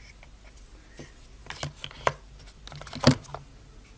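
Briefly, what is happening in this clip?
Handling sounds of a smartphone being unboxed: sharp taps and knocks of the phone and the cardboard box and tray against a table.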